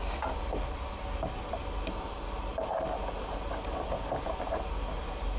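Light handling clicks and knocks from a 12-volt power plug and phone charging cable being handled at a motorcycle's power outlet, the sharpest about two and a half seconds in, with a cluster of smaller ones after it, over a faint low hum.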